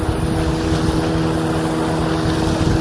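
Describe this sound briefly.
An engine running at a steady pitch while moving, with wind rushing over the microphone that swells and eases.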